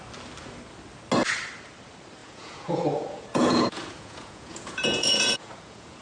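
Glass jars being handled and set down on a wooden table: two sharp knocks about one and a half and three and a half seconds in, a softer clatter between them, and a ringing glass clink near the end.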